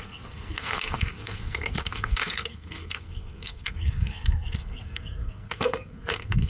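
Sharp, irregular metallic clicks and clinks of a socket wrench and extension working on the connecting-rod cap bolts inside an open crankcase, loosening them to pull out a piston. The loudest clicks come near the end.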